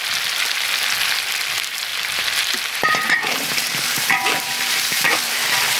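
Pork trotter pieces sizzling in a large iron wok as they are stir-fried, with a steady frying hiss. From about two and a half seconds in, a metal spatula scrapes and strikes the wok several times, each strike ringing briefly.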